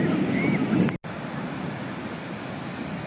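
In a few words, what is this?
ocean surf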